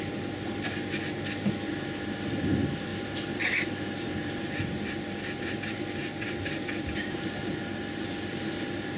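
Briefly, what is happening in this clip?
Flat brush stroking paint onto paper: soft scratchy strokes.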